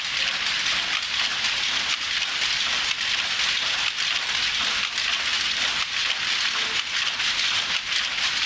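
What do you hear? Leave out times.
Power loom running at speed: a loud, continuous, dense clatter of rapid rattling and clicking, with no let-up.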